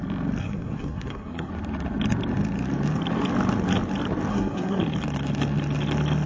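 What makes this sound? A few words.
ATV engine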